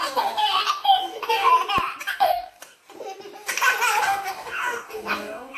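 Baby giggling and laughing in repeated short bursts, with a brief pause about two and a half seconds in.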